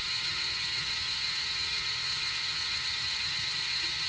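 Phisco RMS8112 rotary electric shaver running with its three heads spinning, a steady motor hum with a constant high tone.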